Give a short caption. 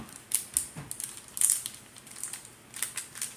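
Crinkling and rustling of card-pack wrappers being handled, in several short bursts with light clicks and taps.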